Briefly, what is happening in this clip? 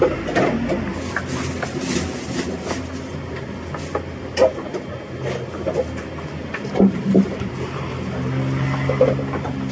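Flower baskets and buckets being handled and set down on a hard floor: scattered knocks, clunks and rustles.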